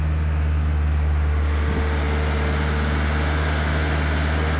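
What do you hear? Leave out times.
Vehicle engine droning steadily at low speed while climbing a grade, heard from inside the cab.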